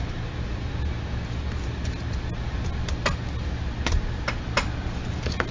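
Scattered light clicks and taps of trading cards being handled and set down on a table, over a low steady hum.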